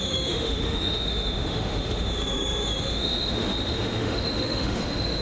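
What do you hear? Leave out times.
Train wheels squealing on curved rail.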